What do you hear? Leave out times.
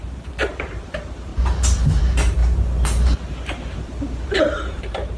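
Eating noises as two people eat noodles with plastic forks: a scattering of light clicks and short mouth sounds of chewing and slurping.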